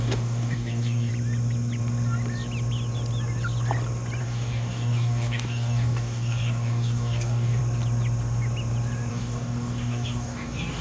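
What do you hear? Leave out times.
Chickens clucking and cheeping in a pen, many short high chirps throughout, over a steady low hum.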